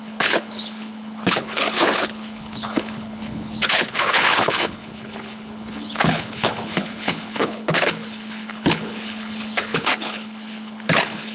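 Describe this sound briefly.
Shovel hand-mixing wet cement in a steel wheelbarrow: irregular scrapes of the blade through the gritty mix and across the metal tray.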